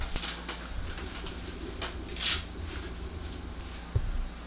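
A person shifting and settling face down on a padded vinyl massage table: scattered knocks and rustles over a low rumble, with a short hiss about halfway through.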